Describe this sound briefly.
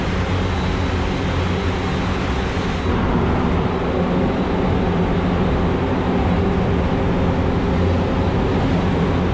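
Large blower of a wind-driven water slide running: a loud, steady whirring drone with several low humming tones.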